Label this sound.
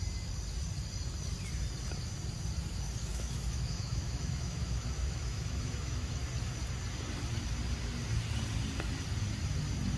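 engine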